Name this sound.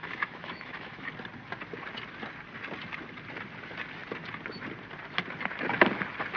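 footsteps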